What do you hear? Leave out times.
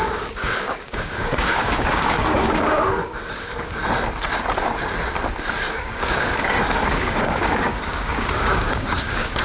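Mountain bike descending a rough trail: continuous tyre noise on dirt and stones with the bike clattering and rattling over the bumps, and a steady low rumble underneath.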